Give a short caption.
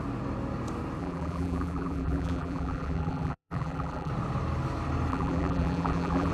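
Heavy diesel engine running steadily at idle beside the lowboy trailer carrying a tracked excavator.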